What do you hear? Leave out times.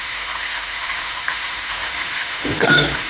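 Chicken with grated carrot and tomato frying in a pan, a steady sizzle.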